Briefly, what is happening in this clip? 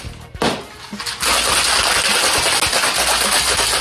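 Two stainless steel Boston shaker tins knocked together to seal.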